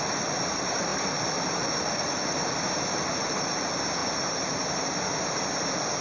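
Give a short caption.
Shallow, rocky river rushing past steadily, with a thin, steady high-pitched whine over it.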